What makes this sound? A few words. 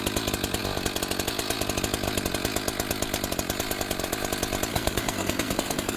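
chainsaw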